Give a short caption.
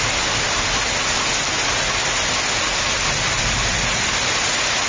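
Heavy rain falling steadily, with rolling thunder rumbling low several times.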